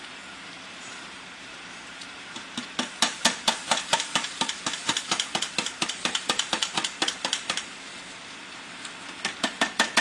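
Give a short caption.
Barbecue sauce bubbling and sizzling in a saucepan on a gas burner as ketchup is poured in, with a few scattered clicks.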